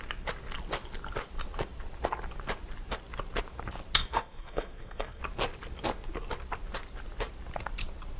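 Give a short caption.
Close-miked chewing of agar-agar noodles in cold soybean soup: a steady run of small wet mouth clicks.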